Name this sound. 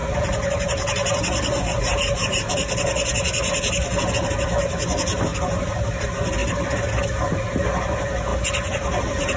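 pencil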